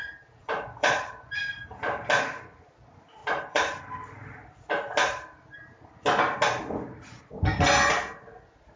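Metal weight plates clinking and knocking on a loaded curl bar during preacher-curl reps, a short clink every second or so, some ringing briefly. The loudest is a clatter about seven and a half seconds in as the bar is set down on the preacher bench's rack.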